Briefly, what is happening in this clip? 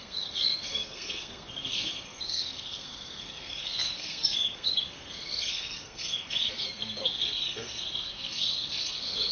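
Many caged European goldfinches singing at once: a dense, continuous twittering of quick chirps and trills.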